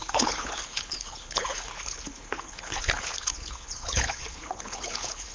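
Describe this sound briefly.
Paddle strokes from an inflatable kayak: the double-bladed paddle dipping in.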